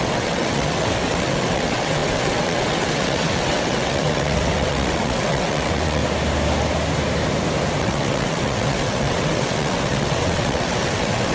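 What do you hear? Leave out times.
Steady rushing of a fast mountain stream tumbling over rocks, a constant roar of water.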